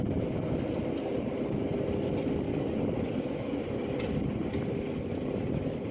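Steady hum of ship machinery with a constant tone running through it, and a little wind on the microphone in the first moment.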